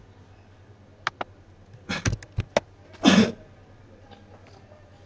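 Computer keyboard keystrokes: a few separate key clicks, then a quick cluster of them, while a line of code is edited. About three seconds in comes a short, louder cough-like burst, the loudest sound here.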